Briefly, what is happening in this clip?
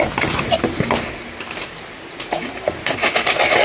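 Small knife scraping and cutting at a dried bottle-gourd shell.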